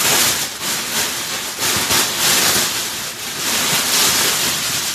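Clear cellophane wrap being pulled off a gift basket and bunched up by hand, crackling and rustling in irregular bursts.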